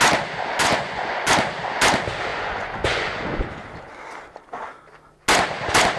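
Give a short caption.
AR-15-style rifle fired close at hand in quick strings of about four or five shots.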